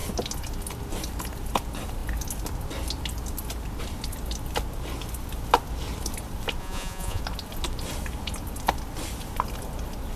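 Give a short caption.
Hands squeezing and swirling thick wet gym chalk paste: sticky squelching with many small wet clicks and pops.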